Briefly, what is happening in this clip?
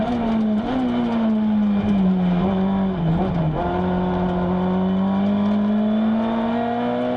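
Citroën C2 R2 Max rally car's four-cylinder engine, heard from inside the cabin, running hard at high revs.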